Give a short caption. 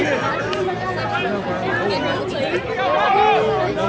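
Many voices of spectators and players talking and calling out at once, overlapping in a steady babble.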